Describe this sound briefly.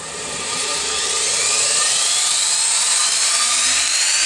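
Electric miter saw cutting small wooden blocks, its whine rising steadily in pitch and growing louder.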